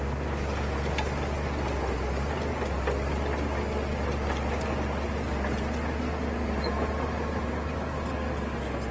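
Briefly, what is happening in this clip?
Diesel engine of heavy earthmoving machinery running steadily under load, with scattered clanks and clicks.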